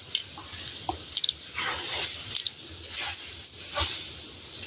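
Insects trilling steadily at a high pitch in the forest, with a few short scuffing noises from about a second in.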